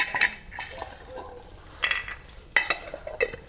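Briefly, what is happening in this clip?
Hands working a crumbly semolina, sugar and khoa mixture in a steel plate: gritty scraping and rubbing against the metal, with metallic clinks.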